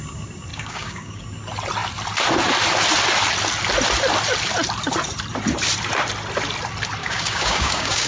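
Water splashing and sloshing as a dog paddles through a small above-ground pool. The splashing starts about two seconds in and runs on in irregular bursts.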